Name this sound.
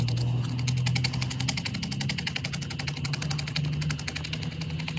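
felting needle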